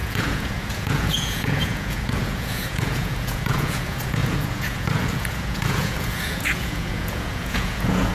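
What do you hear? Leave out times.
A basketball being dribbled on a concrete court.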